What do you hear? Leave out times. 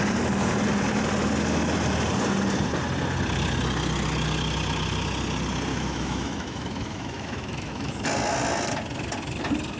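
Diesel engine of a hydra pick-and-carry crane running under load, with rattles and knocks from the moving machine.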